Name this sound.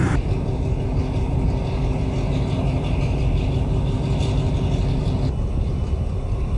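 diesel locomotive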